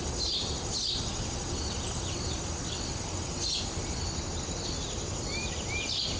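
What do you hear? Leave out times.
Birds chirping: short, sharp chirps in scattered clusters over a steady low rumble.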